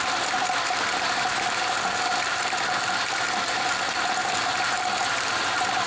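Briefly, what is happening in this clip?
1927 South Bend 9-inch metal lathe running, driven by its 1/3 HP electric motor through the belt and pulleys: a steady mechanical clatter of spindle, belts and gears with a rapid flutter, unchanged throughout.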